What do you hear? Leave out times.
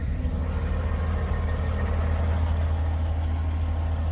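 Semi-truck diesel engine idling steadily, a low drone.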